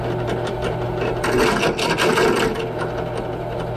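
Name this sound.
power sander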